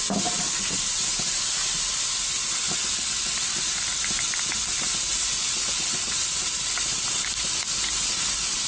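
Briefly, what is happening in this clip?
Yogurt-marinated, spatchcocked chicken sizzling steadily on a hot grill grate at about 200 degrees, with a few faint clicks.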